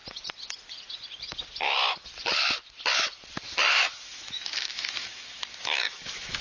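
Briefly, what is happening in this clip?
Common ravens calling, about eight separate calls.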